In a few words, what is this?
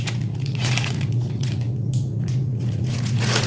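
plastic bag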